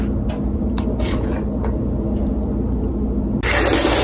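Low room tone with a few faint soft clicks, then near the end a sudden loud scraping swish as a bundt pan on a placemat is slid across a wooden tabletop.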